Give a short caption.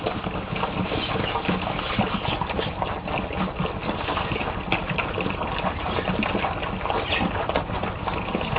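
A litter of puppies eating together: a steady mass of small wet chewing, lapping and slurping clicks.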